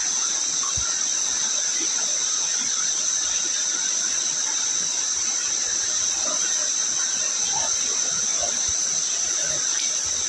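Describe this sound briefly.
Steady, high, continuous chirring of an insect chorus over the faint wash of a shallow river.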